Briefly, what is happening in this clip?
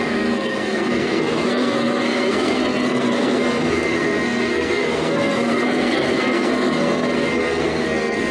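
Sanitaire SC887 commercial upright vacuum cleaner running steadily as it is pushed back and forth over carpet, its motor giving a constant high whine.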